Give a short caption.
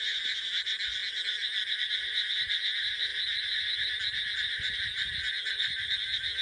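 Dense chorus of many frogs calling together, a steady rapid pulsing trill without a break, typical of a monsoon breeding chorus.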